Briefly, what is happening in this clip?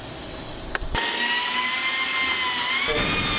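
A few sharp metal taps.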